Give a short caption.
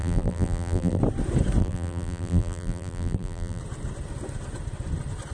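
Small motorcycle engine running as it rides along a rough dirt track, with wind and road rumble.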